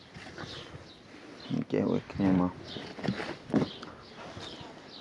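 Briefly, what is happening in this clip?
Indistinct voices in the background with birds chirping, and a few sharp knocks.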